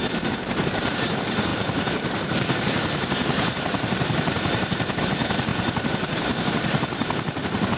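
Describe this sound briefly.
CH-47 Chinook's twin T55 turboshaft engines running with both tandem rotors turning on the ground: a steady, loud mix of rotor chop and high turbine whine.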